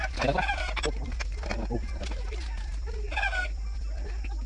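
Chickens calling a few short, falling calls, with a single sharp clink of a tool about a second in.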